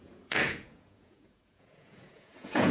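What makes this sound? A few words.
push block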